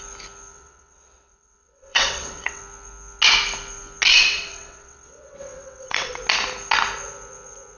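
Flat white slate blocks knocking against each other in a pile as they are lifted and dropped: sharp clacks, one at the start and about seven more from one and a half to six and a half seconds in, each ringing briefly. A faint steady high-pitched tone runs underneath.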